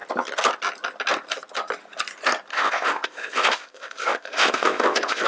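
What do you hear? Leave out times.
Clear plastic toy packaging and a cardboard tray crinkling, crackling and scraping in quick, irregular bursts as pieces are handled and pulled out.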